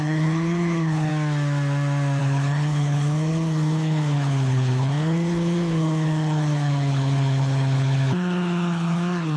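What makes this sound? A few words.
chainsaw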